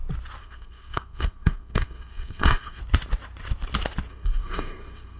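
Oracle cards being shuffled and handled: a run of irregular light snaps and taps, with one louder snap a bit under three seconds in.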